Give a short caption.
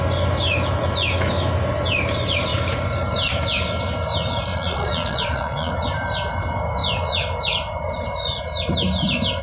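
Steady low hum with a few faint steady tones, from the charcoal stove's small electric blower.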